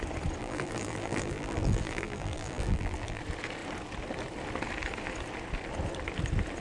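Mountain bike rolling downhill on a loose gravel track: tyres crunching over stones and the bike rattling with scattered clicks and knocks over the bumps, with low, irregular thumps.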